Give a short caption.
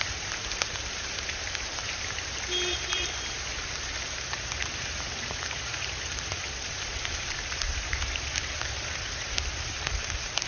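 Rain falling steadily, heard faintly as an even hiss with scattered ticks of single drops over a low rumble.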